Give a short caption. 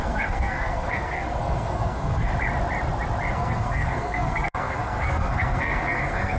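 A colony of European bee-eaters calling: many short, rolling calls repeated over and over and overlapping in a continuous chorus, over a steady low rumble.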